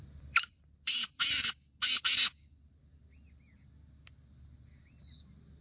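Male black francolin calling: a short opening note followed by four loud grating notes in two pairs, over about two seconds. This is the species' territorial call.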